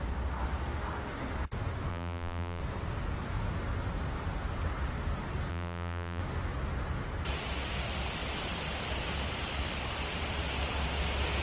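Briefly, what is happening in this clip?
Steady, high-pitched chirring of meadow insects such as grasshoppers and crickets stridulating.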